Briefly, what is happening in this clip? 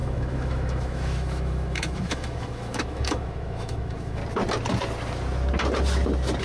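Mazda RX-8's twin-rotor Wankel engine running steadily at low revs, heard from inside the cabin.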